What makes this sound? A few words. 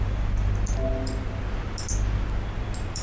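computer mouse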